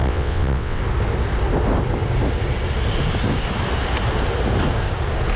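Wind rumbling on the microphone of a bicycle-mounted camera while riding through city street traffic. A faint, thin, high whine joins about four seconds in.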